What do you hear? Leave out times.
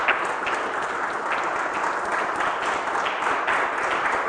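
Audience applauding.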